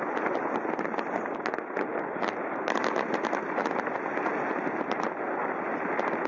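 Fireworks display: a continuous barrage of bangs and crackling, with many sharp cracks coming in quick succession.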